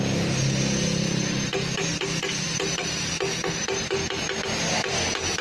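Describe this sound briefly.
Sharp taps of hand tools on the stripped Mitsubishi L300 petrol engine's crankshaft bearing caps.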